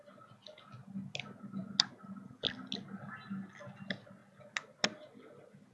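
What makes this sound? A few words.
clicks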